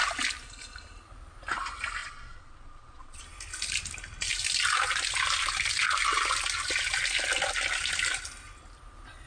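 Spring water splashing and trickling as a cup is rinsed and filled. It comes in a few short bursts and then runs for about four seconds from around the middle.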